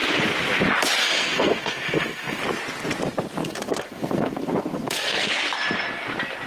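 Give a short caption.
Rifle shots at a 3-gun match.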